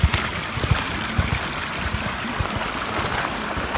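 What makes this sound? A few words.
footsteps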